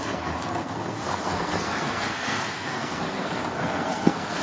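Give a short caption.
Plastic sled base of a pop-up ice shanty scraping and grinding as it is dragged across lake ice, with a few knocks along the way.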